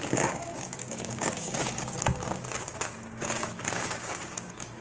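Plastic food packaging crinkling and rustling in a run of irregular crackles as it is handled and opened, fading out near the end.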